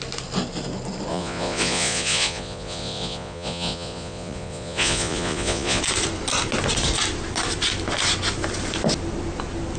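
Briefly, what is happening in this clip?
Paper baking mold rustling and crinkling as its sides are unfolded and pressed away from a set slab of nama chocolate.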